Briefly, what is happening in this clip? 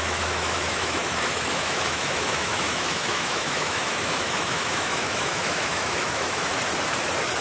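Fast-flowing floodwater rushing and churning through a swollen stream, a steady, unbroken rushing noise.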